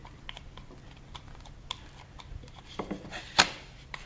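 Metal palette knife smearing and scraping soft clay on a tabletop, with scattered faint clicks and scrapes and one sharper click about three and a half seconds in. The clay is being worked to an even consistency.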